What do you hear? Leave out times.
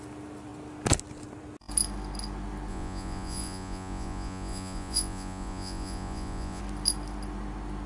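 A Siberian chipmunk foraging in a ceramic bowl of dried corn kernels and seeds, gathering food into its cheek pouches.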